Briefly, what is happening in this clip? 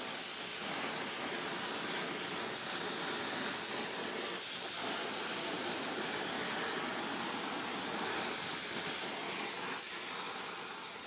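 Gas ring burner hissing steadily as it heats a large bronze ring up to soldering temperature.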